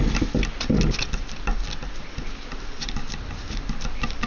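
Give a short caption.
Fresh vayana leaves crackling and rustling as they are folded by hand around sticky rice dough and pinned with a leaf stem, with many sharp clicks and scrapes.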